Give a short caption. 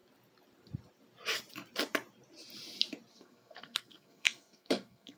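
A person chewing a bite of microwaved Hot Pocket.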